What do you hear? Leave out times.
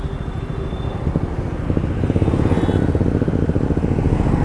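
Motorcycle ride on a KTM 390 Adventure, heard from the rider's position: its single-cylinder engine running at road speed under heavy wind rush.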